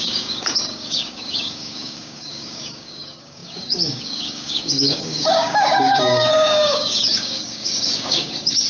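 A rooster crowing once, about five and a half seconds in, a call of roughly a second and a half that falls away at its end, over continuous high chirping of small birds.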